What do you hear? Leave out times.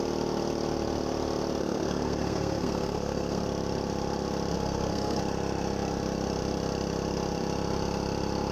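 Monster Moto 105 mini bike's 105cc single-cylinder four-stroke engine running steadily, its pitch wavering only slightly.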